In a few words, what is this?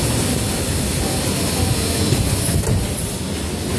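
filling machine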